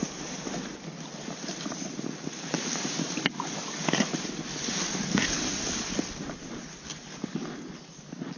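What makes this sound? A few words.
wind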